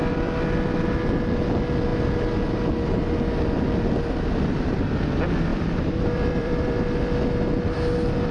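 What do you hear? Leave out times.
Yamaha MT-09 three-cylinder engine running at steady high revs through a replica Akrapovic exhaust, with heavy wind rush on the microphone at highway speed.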